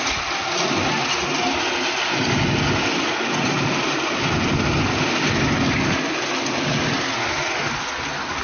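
Engine of a concrete-mixing machine (lanter machine) running steadily during a roof-slab pour, its low hum swelling and easing about once a second.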